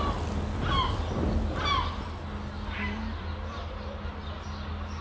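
Birds calling: short curved calls about a second apart that fade out after about three seconds, over a steady low drone.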